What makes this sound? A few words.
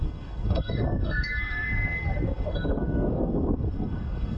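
chimes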